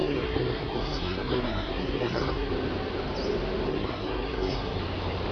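A bird chirping over and over, one short high call about every second, over a low steady hum.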